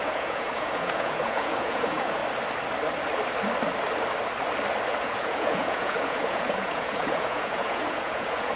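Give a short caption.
Rushing water of a small river rapid, a steady hiss.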